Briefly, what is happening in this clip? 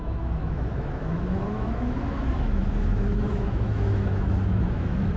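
City street ambience of road traffic.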